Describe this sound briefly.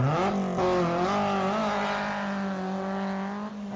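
Rally car engine at speed, falling in pitch as the driver comes off the throttle into the corner.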